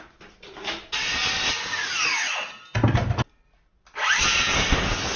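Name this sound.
circular saw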